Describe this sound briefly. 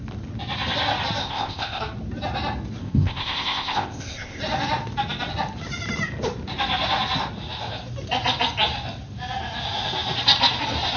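Nigerian Dwarf goat kids bleating again and again, high cries that come one after another through the whole stretch.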